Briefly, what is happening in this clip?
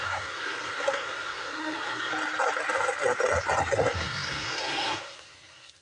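Immersion (stick) blender running in a stainless-steel bowl of soaked jameed and water: a steady motor hum with liquid churning and splashing and occasional clicks of the blade head against the bowl.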